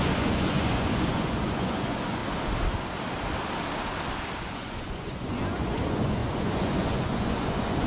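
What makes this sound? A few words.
ocean waves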